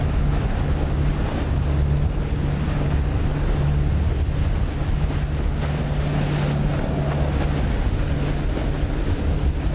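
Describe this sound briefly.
A sportfishing boat's engines running hard at speed, a steady low drone, over the rush of the wake churning behind the stern and wind buffeting the microphone.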